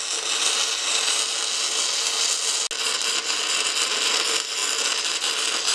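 Wire-feed welder arc crackling and sputtering steadily as a bead is laid on steel.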